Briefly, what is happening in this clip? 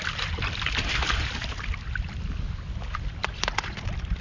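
Wind rumbling on the microphone over open water beside a kayak.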